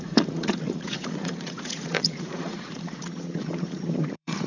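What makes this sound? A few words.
kayak on water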